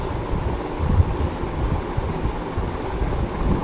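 Low, uneven rumbling noise on the microphone, like wind or air buffeting it, with no clear distinct events.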